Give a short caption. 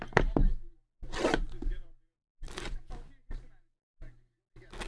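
Plastic wrapping being torn and crinkled off a sealed box of Pro Set Power basketball cards, in separate ripping bursts.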